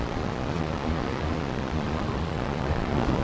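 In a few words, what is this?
ocean waves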